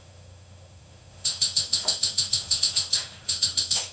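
A fast run of light, even clicks, about eight a second, starting one and a half seconds in with a short break near three seconds, as a Kodi menu is scrolled down one item at a time with a wireless keyboard's arrow keys.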